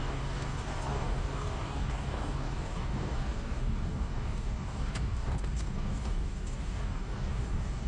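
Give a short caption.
Jeep engine running steadily under load, with the rumble of driving on a rough dirt road and a few light knocks.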